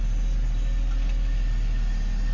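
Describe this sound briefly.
Massey Ferguson 8470 tractor engine heard from inside the cab, running steadily under load while pulling an eight-furrow plough.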